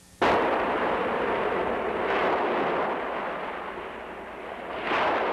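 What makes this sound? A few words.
water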